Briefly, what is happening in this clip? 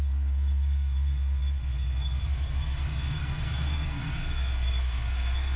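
Ford 302 cu in (5.0 L) small-block V8 idling steadily, a deep even running sound with a faint steady high tone on top.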